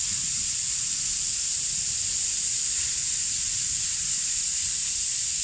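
Steady high hiss, with an uneven low rumble of wind on the microphone.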